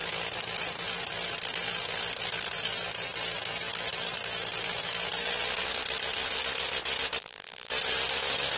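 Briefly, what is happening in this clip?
Bentley BR.2 nine-cylinder rotary engine of a Sopwith Snipe running on the ground.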